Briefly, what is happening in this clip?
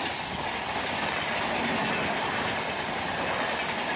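Passenger express train approaching and passing close at speed, its coaches' wheels running over the rails with a repeating clatter as the bogies pass.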